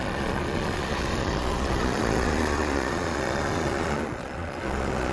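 Engine of a self-loading concrete mixer running steadily as the machine drives forward over sand with its loader bucket lowered.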